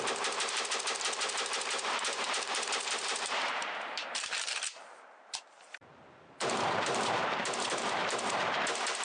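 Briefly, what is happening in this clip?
Arsenal SA RPK-5 semi-automatic rifle in 5.56 NATO firing rapid strings of shots.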